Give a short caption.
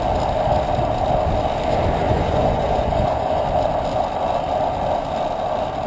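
Steady rushing wind and road noise on a bicycle-mounted camera, with motor vehicles passing close by in the next lane.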